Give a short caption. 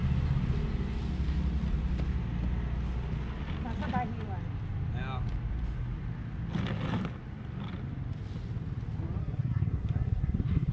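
Outdoor market ambience: indistinct voices with a steady low rumble, broken by a few short clicks and knocks.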